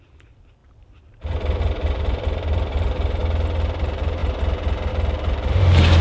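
Engine of an off-road utility vehicle running, heard from inside its cab; it comes in suddenly about one and a half seconds in and grows louder and harsher about six seconds in as the vehicle gets under way.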